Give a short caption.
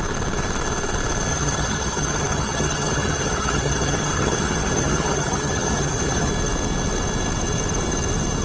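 Helicopter engines and rotors running steadily: a dense, unbroken low rotor noise with several steady high whining tones over it.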